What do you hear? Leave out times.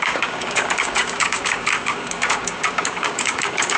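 Typing on an ABKO Hacker K7900 mechanical keyboard with Kailh optical clicky switches.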